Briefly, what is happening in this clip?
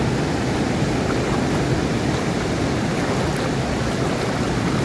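Ocean surf washing in over a shallow beach: a steady rush of breaking waves.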